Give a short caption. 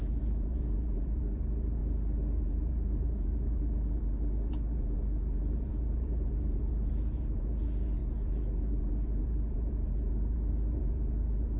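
Car engine idling while stationary, heard from inside the cabin as a steady low rumble and hum.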